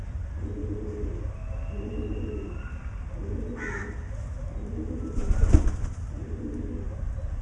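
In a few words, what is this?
pigeon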